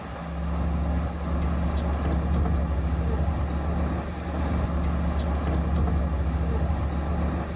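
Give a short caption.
Heavy earthmoving machine's diesel engine running steadily under load, its low drone dipping briefly a few times.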